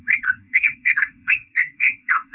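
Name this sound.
bulbul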